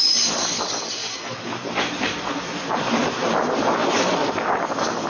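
Railcar wheels squealing on the rail, a high steady whistle that stops just under one and a half seconds in, heard from the train's open-air deck. After it, the wheels run on with a noisy rumble and scattered knocks over the track.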